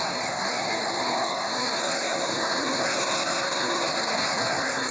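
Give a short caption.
A modified pulling tractor's engine running flat out as it drags a weight-transfer sled down the pulling track: a loud, steady, jet-like engine noise.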